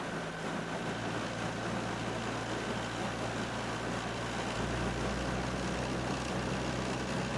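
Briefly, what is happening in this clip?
Outboard motor of a boat running steadily alongside the rowers, its pitch stepping up and down a few times, over a steady hiss of wind and water.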